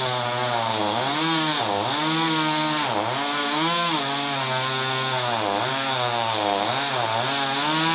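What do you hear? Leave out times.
Chainsaw idling faintly.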